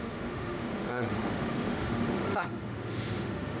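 Steady mechanical hum of cold-room refrigeration machinery, with a constant low tone. A man gives a short 'ah' about a second in, and a brief, loud falling sound comes a little past halfway.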